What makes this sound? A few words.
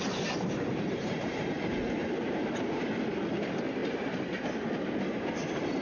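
train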